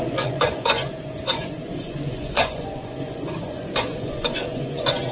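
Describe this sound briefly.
Metal spatula scraping and clinking irregularly against a steel wok as green beans with dried chillies are stir-fried over high heat, with a steady sizzle underneath.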